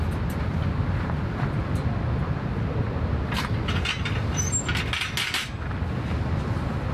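Steady low wind rumble on the microphone, with a cluster of light clicks and clinks about three and a half to five and a half seconds in.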